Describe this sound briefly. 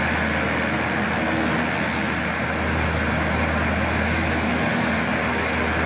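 US Navy LCAC (Landing Craft Air Cushion) hovercraft running at full power as it comes up out of the surf onto the beach: its gas turbines, propellers and lift fans make a loud, steady noise with a few steady low hums in it.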